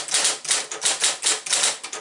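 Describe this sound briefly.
1971 Royal Apollo electric typewriter, a lightly motorized machine, being typed on quickly: a dense run of sharp key and typebar strikes, broken by a few short pauses.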